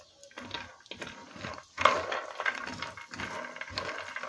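Almonds rattling and scraping against a heavy frying pan as a spatula stirs them while they roast in a little vegetable oil, with a louder clatter about two seconds in.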